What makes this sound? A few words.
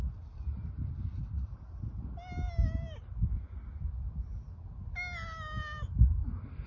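cat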